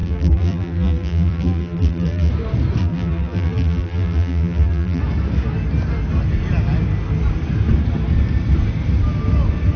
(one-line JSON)
{"title": "Bundestag, Berlin, Deutschland - sound of demonstration", "date": "2018-12-01 15:50:00", "description": "Bundesplatz, near Bundestag, distand sounds of a demonstration about climate change and aginst brown coal, fossile fuel etc.\n(Sony PCM D50, Primo EM172)", "latitude": "52.52", "longitude": "13.37", "altitude": "35", "timezone": "GMT+1"}